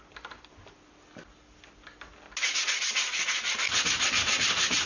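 A few faint clicks, then about two and a half seconds in, hand-sanding of a plywood saddle starts: quick, even back-and-forth rubbing strokes of sandpaper on wood.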